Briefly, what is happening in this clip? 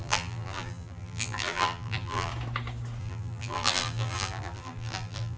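New EK 3D 520 motorcycle drive chain clinking and rattling in scattered bursts of small metallic clicks as it is fed by hand over the rear sprocket, with a steady low hum underneath.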